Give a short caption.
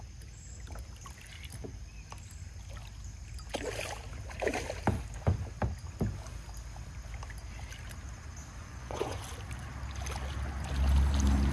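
A hooked smallmouth bass splashing at the water's surface beside a kayak as it is fought and landed.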